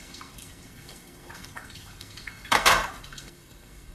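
Chopsticks and a wooden spatula clinking and scraping in a frying pan as pasta is tossed, with one louder clatter a little under three seconds in.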